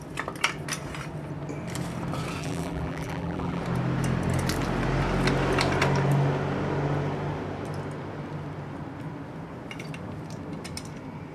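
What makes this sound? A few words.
drill stand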